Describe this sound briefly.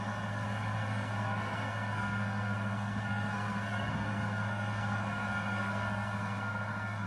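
Tractor engine running steadily while pulling a mounted drainage tile plow, with a steady high whine over the engine hum.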